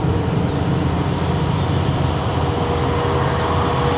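WDP4B diesel locomotive, with its EMD two-stroke diesel engine, hauling a passenger train on approach: a steady low rumble of engine and train running, with no horn.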